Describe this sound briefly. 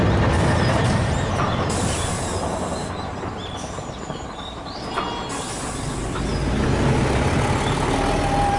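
City bus engine running at a stop, a steady low rumble.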